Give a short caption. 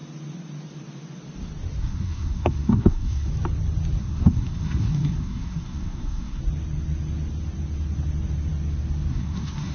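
Handling noise from a fishing kayak and its rod and reel.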